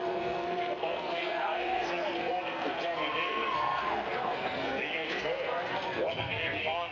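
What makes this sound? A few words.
motorcycle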